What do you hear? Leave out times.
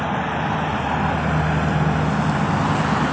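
Road traffic.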